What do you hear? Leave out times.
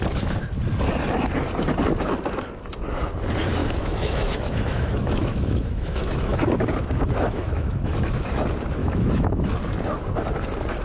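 Mountain bike riding fast down a dirt trail: wind rushing over the microphone, tyres rolling on the dirt, and the bike knocking and rattling over bumps.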